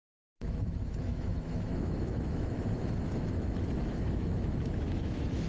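Wind rumbling on an action camera's microphone while riding a mountain bike, a steady low rush that cuts in suddenly about half a second in.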